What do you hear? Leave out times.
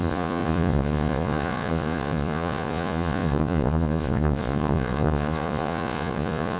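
Military helicopter hovering, its rotors and engine making a steady, continuous noise.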